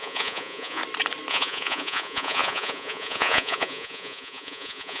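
Cardboard shipping box being cut open and unpacked: a dense, continuous crackling and clicking of packing tape, cardboard and plastic wrapping.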